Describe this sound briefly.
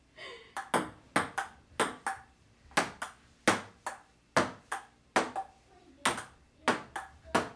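Table tennis rally.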